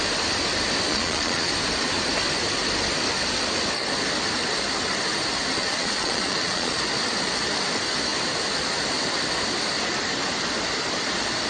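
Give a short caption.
Steady hiss with two faint, steady high-pitched whines and no distinct events.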